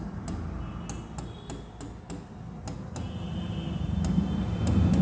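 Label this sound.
marker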